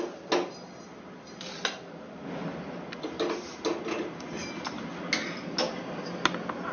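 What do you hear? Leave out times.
A spatula stirring whole cloves in a stainless-steel kadhai, dry-roasting them. It makes irregular scraping and clicking against the metal pan, with the cloves rattling.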